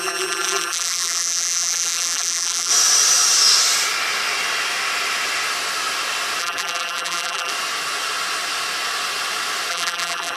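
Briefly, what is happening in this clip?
Shop vac running steadily, drawing air through a Dremel VRT1 vacuum-powered rotary tool whose air turbine spins with a high whine.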